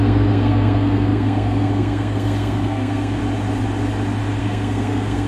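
A steady low machine hum that does not change, like a fan or other motor running.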